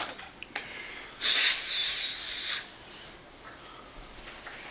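A toddler blowing her nose into a tissue to clear a stuffed-up nose: one blow of about a second and a half, starting about one and a half seconds in.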